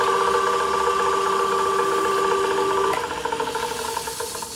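Electric motor of a woodturning lathe running with a steady hum. About three seconds in the hum changes and then fades as the lathe is switched off and the spinning wooden workpiece runs down to a stop.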